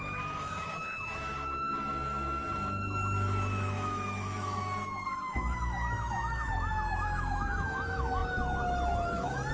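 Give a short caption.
Fire apparatus sirens going together.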